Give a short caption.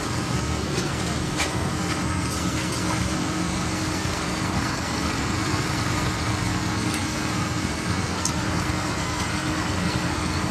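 Diesel engine of a 2009 Scania CN270UB city bus running with a steady low hum, heard from inside the passenger cabin.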